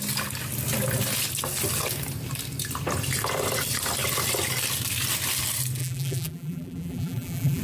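Coconut milk pouring and being squeezed out of a plastic bag into a metal rice-cooker pot of rice, splashing, with the bag crinkling; the pouring thins out for the last couple of seconds.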